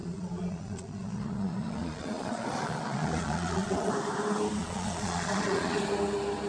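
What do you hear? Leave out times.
Lotus Exige sports car's engine running past on a race track.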